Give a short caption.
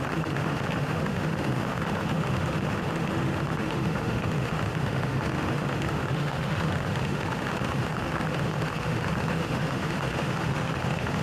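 Rain falling on a pond's surface: a steady, dense patter of many small drops hitting the water.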